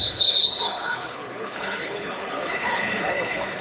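A referee's whistle blows to start the wrestling bout for the first half second or so, then many overlapping voices of the arena crowd and coaches call out.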